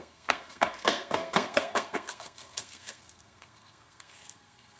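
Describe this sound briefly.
Quick footsteps of sneakers on a concrete driveway.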